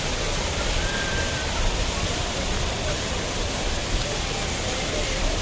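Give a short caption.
Steady rush of flowing river water.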